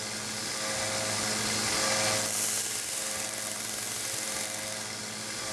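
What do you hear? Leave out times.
WEN 1x30 belt sander running with a 240-grit belt while a steel pocketknife blade is ground on it: a steady motor hum under a hissing grind.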